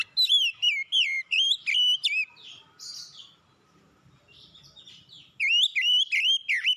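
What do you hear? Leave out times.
Oriental magpie-robin (kacer) singing.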